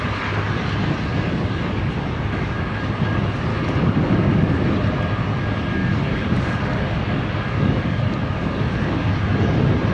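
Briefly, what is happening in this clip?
Aerospatiale/Eurocopter AS 332 Super Puma helicopter running on the ground: its twin turboshaft engines and main rotor make a steady noise with a constant high turbine whine.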